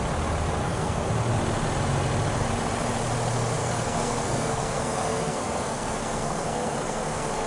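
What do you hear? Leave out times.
Suzuki Karimun Wagon R's 1.0-litre three-cylinder petrol engine idling steadily with the bonnet open, running smoothly.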